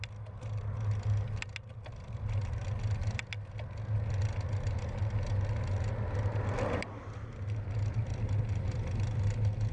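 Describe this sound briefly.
Wind buffeting the microphone of a handlebar-mounted camera on a moving bicycle: a loud, steady rumble over tyre and road noise, broken by scattered sharp clicks and rattles from bumps in the road.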